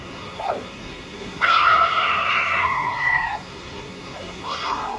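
A child on a towed snow tube screams, a long high cry about two seconds in that falls in pitch as it ends. Near the end comes a shorter, wavering squeal.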